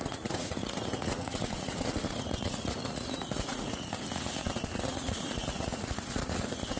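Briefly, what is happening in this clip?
Consumer fireworks grand finale: several ground fountains and aerial cakes going off at once, a dense, continuous barrage of crackling pops and bangs that never lets up.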